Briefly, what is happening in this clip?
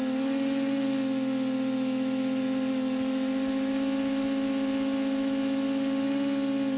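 TBS Discovery Pro quadcopter's electric motors and propellers humming steadily, heard from its onboard camera.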